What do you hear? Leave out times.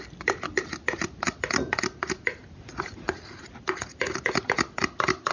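Old clear slime being squeezed out of its plastic container into a bowl.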